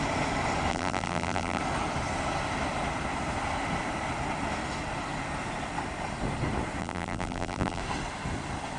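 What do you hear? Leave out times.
CSX mixed freight train rolling past, a steady rumble of the cars on the rails.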